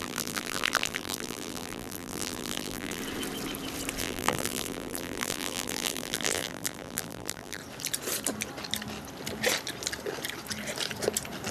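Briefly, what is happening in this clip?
Water pouring and splashing, with scattered clicks and knocks throughout.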